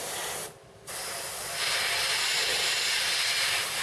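Airbrush spraying paint: a steady hiss of air and paint that cuts out briefly just before a second in, then comes back and grows louder from about two seconds in.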